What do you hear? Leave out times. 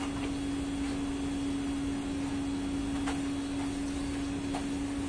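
Ship's machinery running: a steady mechanical hum with one constant drone, and scattered light clicks and knocks over it.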